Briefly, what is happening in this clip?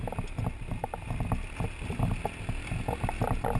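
Adventure motorcycle engine running as it climbs a rough dirt trail. Frequent sharp knocks and rattles come from the bike jolting over rocks and ruts.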